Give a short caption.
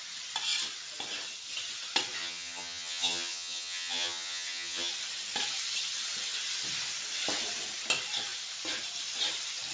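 Chicken pieces sizzling in a hot aluminium wok.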